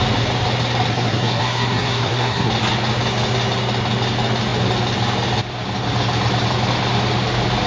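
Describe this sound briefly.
Steady low mechanical hum of running machinery, heard inside a sailboat's cabin.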